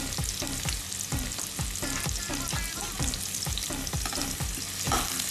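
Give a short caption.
Chopped garlic sizzling in hot cooking oil in a pan, a steady crackling hiss.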